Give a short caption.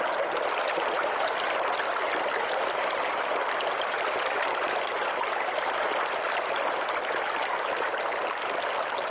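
The slow-moving Merced River flowing: a steady sound of running water with small trickles and splashes.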